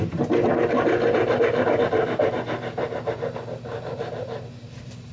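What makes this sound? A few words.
breathing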